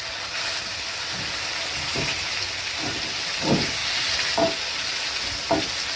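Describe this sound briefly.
Food frying in a pan, with a steady sizzle throughout, while a spatula stirs it, scraping and knocking against the pan many times.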